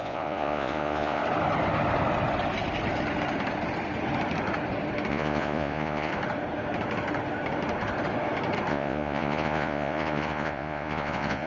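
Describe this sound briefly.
A 15-inch gauge miniature steam locomotive of the Romney, Hythe & Dymchurch Railway running with its train, a loud steady rumble.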